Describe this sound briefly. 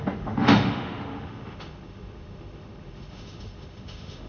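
A heavy prison cell door and its lock worked by hand.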